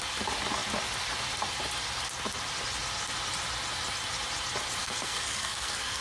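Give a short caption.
Sliced cabbage and carrots sizzling in a hot steel wok, a steady hiss.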